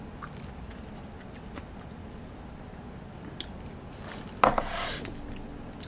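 Hot-pot broth simmering with a steady low bubbling, with light clicks of wooden chopsticks as thin raw pork slices are lifted and lowered into it. A short, loud hiss about four and a half seconds in.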